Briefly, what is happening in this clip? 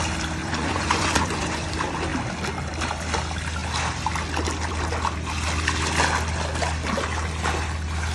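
Swimming-pool water splashing and sloshing as a man wades through it and sweeps his hand across the surface, in many small irregular splashes, with a steady low hum underneath.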